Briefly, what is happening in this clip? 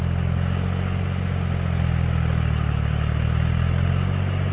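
Yanmar F215 compact tractor's diesel engine running steadily while it pulls a rotary tiller through a flooded paddy.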